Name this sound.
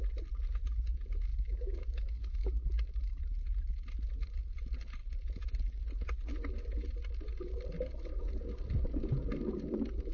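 water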